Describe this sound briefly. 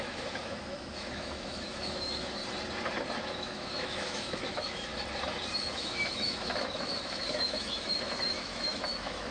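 Heavy diesel earthmoving machinery working.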